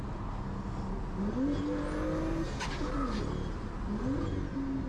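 Car engine heard from inside the cabin, revving up hard twice: each time the pitch climbs, holds for about a second, then drops as the throttle lifts, over a constant rumble of engine and road noise.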